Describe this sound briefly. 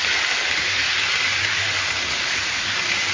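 Small model steam locomotive and its cars running along sectional track.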